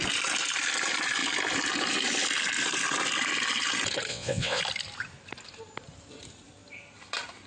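A thin stream of water pouring and splashing onto raw chicken pieces on a steel plate as they are rinsed by hand, fading out about three and a half seconds in. After that it is quieter, with a few small clicks and one sharp click near the end.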